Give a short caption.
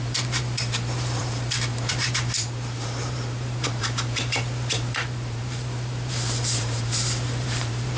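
Irregular sharp clicks and taps of tools and parts being handled while a Geissele SMR handguard is fitted to an AR-15, over a steady low hum.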